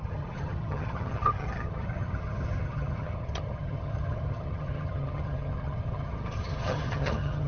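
Diesel engines of a JCB 3DX backhoe loader and farm tractors running steadily while the backhoe digs and loads soil. One sharp knock stands out about one and a half seconds in, with a few fainter knocks later.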